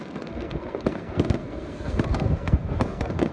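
Many fireworks going off at once: a dense, irregular run of sharp bangs, several a second, with no let-up.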